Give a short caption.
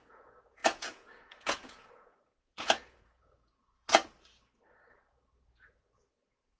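Knife chopping vegetables on a wooden cutting board.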